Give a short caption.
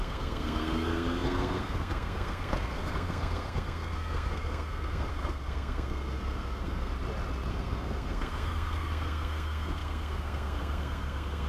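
Motorcycle being ridden at speed, heard from on the bike: a heavy low rumble of wind noise over the engine.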